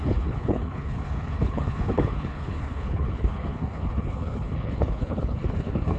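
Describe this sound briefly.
Steady deep rumble of the large ferry Ulysses's engines as it pulls away from its berth, with scattered sharp clicks and knocks over it.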